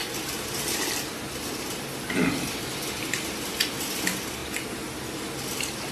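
A person eating from a bowl of soup: slurping and chewing, with one louder mouth noise about two seconds in and a few small clicks. A steady low hum runs underneath.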